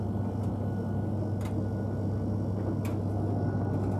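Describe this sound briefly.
A tumble dryer running mid-cycle, its drum turning a load of clothes with a steady hum and whir and scattered light clicks.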